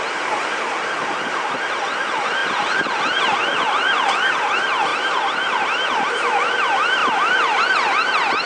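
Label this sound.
siren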